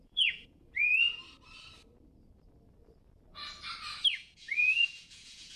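Pelanduk semak (Horsfield's babbler) singing: twice a loud two-note phrase, a quick falling whistle followed by a rising slurred whistle, with a burst of harsher chattering before the second phrase.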